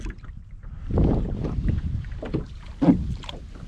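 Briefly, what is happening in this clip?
Irregular knocks and rustling on a fishing kayak as a thrashing King George whiting is brought aboard and handled.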